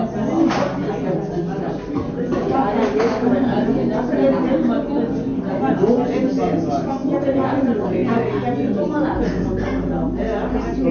friesenstube, frohnhauser str. 387, 45144 essen